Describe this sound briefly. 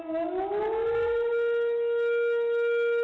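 A 1938 Fedelco electromechanical siren sounding a loud wail.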